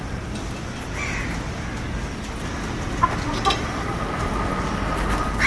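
Near-quiet poultry yard with a few faint chicken sounds: a soft call about half a second in, and a short cluck near the end, the loudest sound. A faint thin steady tone runs for about two seconds before the cluck.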